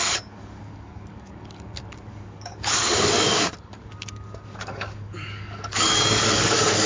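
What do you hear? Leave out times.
Cordless drill driving screws through a heavy-duty solar-panel tile-roof bracket into the timber roof truss.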